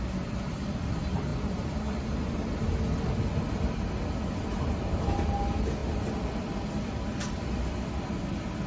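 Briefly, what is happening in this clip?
Electric tram running, heard from inside the car: a steady low rumble with a faint motor hum.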